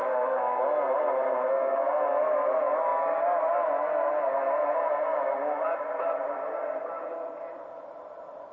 naplouse - apel à la prière
pendant le tournage de l'attentat film de ziad doueri
אזור יהודה והשומרון